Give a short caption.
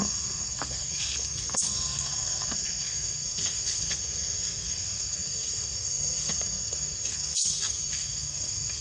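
Steady, high-pitched drone of a forest insect chorus.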